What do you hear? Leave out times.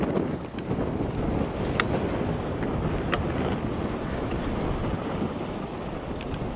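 Wind buffeting the microphone, a rough low rumble.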